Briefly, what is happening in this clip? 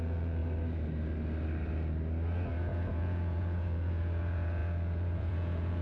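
2008 Polaris Sportsman ATV fitted with tracks, its engine running hard under load as it is ridden.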